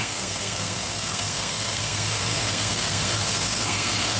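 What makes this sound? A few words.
hiss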